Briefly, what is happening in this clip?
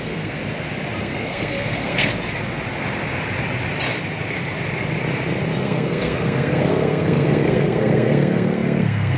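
Street traffic.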